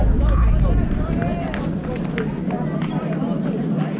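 Overlapping voices of spectators and players calling and chattering around a youth baseball field, with a low rumble during the first second and a few faint clicks near the middle.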